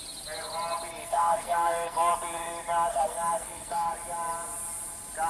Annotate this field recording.
Ambience from Agora, Ancient Messene, with distant amplified voice echoing from the hills. Thanks to Tuned City